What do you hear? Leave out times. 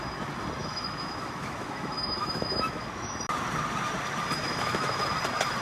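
Ride-on miniature railway train running along the track: a steady rumble and clatter of the carriage wheels on the rails.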